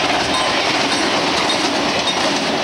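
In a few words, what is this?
crossing bell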